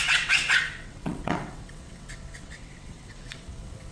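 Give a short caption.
Curved 3D-printed plastic telescoping hinge segments being slid against each other by hand, giving scratchy rubbing with light clicks in two short bouts.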